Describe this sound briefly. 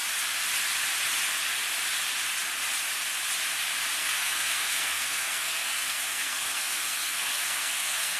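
Steam locomotive 6233 Duchess of Sutherland standing with steam hissing.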